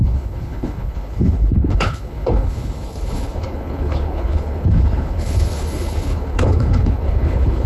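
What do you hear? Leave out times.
Class 150 Sprinter diesel multiple unit heard from inside: its underfloor diesel engine running with a steady low rumble. Several sharp knocks of interior doors come over it.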